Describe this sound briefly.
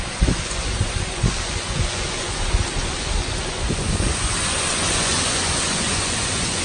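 Steady rain hiss outdoors.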